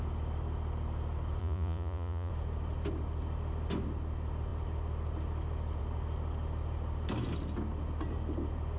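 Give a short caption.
Heavy truck's diesel engine running.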